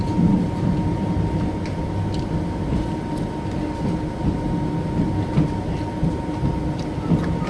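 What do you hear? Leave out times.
Running noise inside a new sleeper carriage of a moving passenger express train: a steady rolling rumble with a constant hum and scattered light clicks.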